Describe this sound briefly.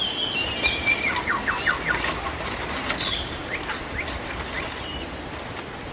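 Small birds chirping and calling again and again.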